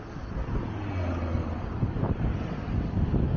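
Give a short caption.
Road traffic on a city street: motor vehicles driving past with a steady engine hum.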